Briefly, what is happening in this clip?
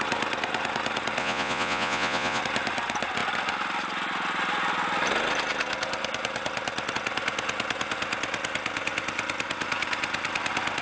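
Vibratory rammer (jumping-jack tamper) with a small petrol engine running just after a warm start with the choke closed.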